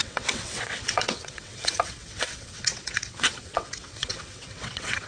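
Scattered light clicks and taps as the handlebar clamp bolt on a Segway's shaft is loosened and the assembly handled, strongest about a second in.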